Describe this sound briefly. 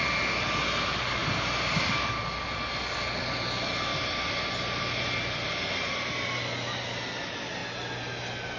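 Air Force One, a Boeing 707-based VC-137, taxiing in with its four jet engines whining.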